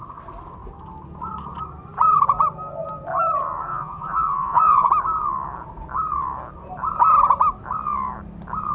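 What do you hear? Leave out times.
Zebra doves (perkutut) cooing.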